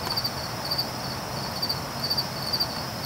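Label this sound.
cricket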